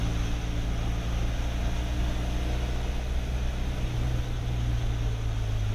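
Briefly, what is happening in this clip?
Motorcycle engine running at a steady road cruise, its note shifting slightly a few times with the throttle, over a constant rush of wind and tyre noise on a wet road.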